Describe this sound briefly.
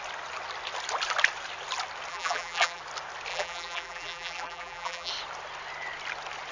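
Sea water lapping and splashing at the shore, full of small irregular splashes. A few gull calls come through.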